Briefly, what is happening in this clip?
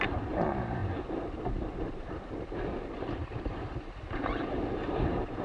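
Water rushing and splashing along the hull of an RS600FF foiling dinghy sailing at about five knots, with wind buffeting the microphone.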